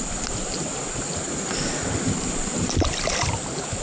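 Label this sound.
stream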